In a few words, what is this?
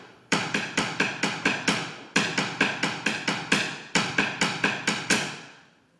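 drumsticks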